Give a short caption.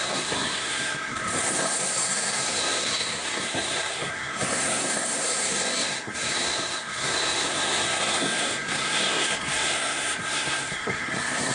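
Wood lathe running while a turning tool roughs down an out-of-round, bark-covered log blank.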